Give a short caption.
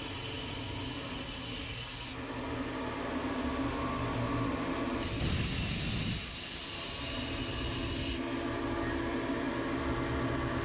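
Tormach 770M CNC mill's spindle driving an end mill through 6061 aluminum on a finish contour pass, with coolant on the cut.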